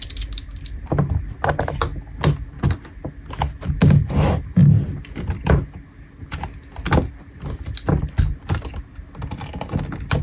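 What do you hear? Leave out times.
Dell Latitude E7450 laptop keyboard being pressed down and pried out of its frame with a small screwdriver: irregular plastic clicks and taps, with a few louder snaps along the way.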